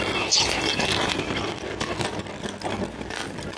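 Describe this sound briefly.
Close-miked eating and food-handling sounds: kitchen scissors snipping raw red tilapia, vegetables being handled and mouth noises.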